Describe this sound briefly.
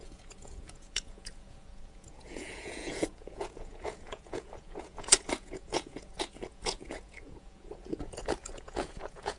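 A person chewing food close to the microphone, starting on a bite of green onion kimchi, with wet mouth sounds and small irregular clicks throughout.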